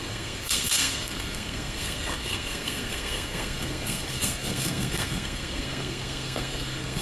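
Dry wood snapping as firewood is broken up at a campfire ring: two sharp cracks about a quarter second apart, followed by faint scattered clicks and ticks of sticks being handled.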